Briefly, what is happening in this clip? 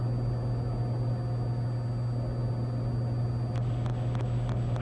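Steady drone of a Cessna 182's six-cylinder piston engine and propeller heard inside the cabin in flight: a low, even hum with a hiss above it.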